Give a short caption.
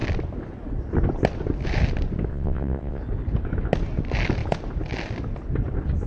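New Year's Eve fireworks and firecrackers going off all around.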